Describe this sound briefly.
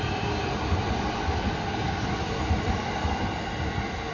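JR East E233-3000 series electric multiple unit running past.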